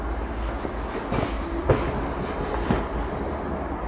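Steady low background rumble with a few light clicks, about a second and a half, two and three seconds in.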